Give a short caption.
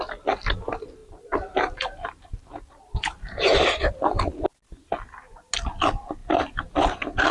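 Close-miked chewing and crunching bites of food: a person eating masala chicken with rice and raw green beans.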